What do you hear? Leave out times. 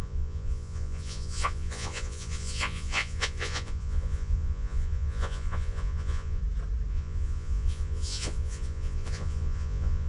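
Playing cards being gathered up and shuffled after a lost hand of solitaire.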